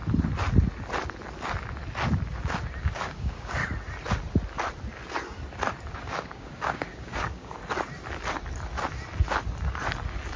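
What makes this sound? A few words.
footsteps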